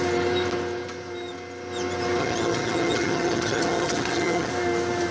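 McCormick XTX tractor engine running steadily under load as it pulls a heavy disc harrow through wet ground, a constant droning hum heard from inside the cab. It dips in loudness briefly about a second in, then comes back up.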